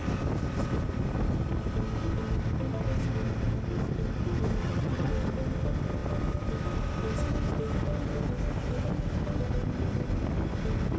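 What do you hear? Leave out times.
2023 Honda Transalp's parallel-twin engine running steadily while riding, with heavy wind noise on the microphone.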